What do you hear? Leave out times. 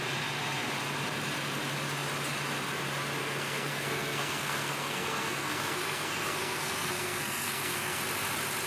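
Large belt-driven fan of a cotton picking machine running steadily at speed: a loud, even rush of air over a steady low hum.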